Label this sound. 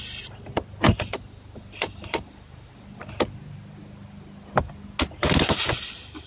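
A/C switch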